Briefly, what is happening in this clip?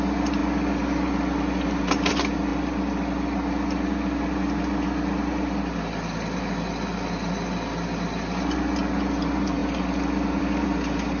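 Bobcat E10 mini excavator's small diesel engine running steadily while it digs.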